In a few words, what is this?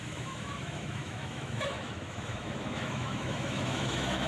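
bus horn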